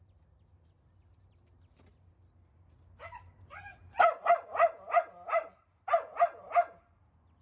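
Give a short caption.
A dog barking up at a squirrel it cannot reach, in quick runs of three to five barks.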